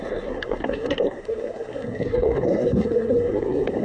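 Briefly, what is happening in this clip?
Underwater sound heard through a diving camera's housing: a steady hum.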